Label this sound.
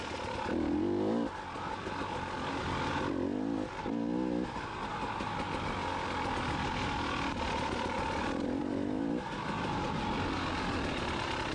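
dirt bike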